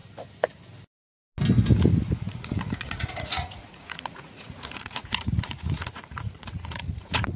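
A wooden spatula scrapes and taps an iron wok a few times, then after a cut, thick curd is poured from a container into a steel bowl, with many sharp clicks and knocks over a low rumble.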